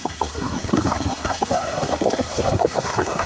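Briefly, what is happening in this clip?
Motorcycle engine running steadily at low speed, with many irregular short knocks and rattles as the bike jolts over a rough, stony track.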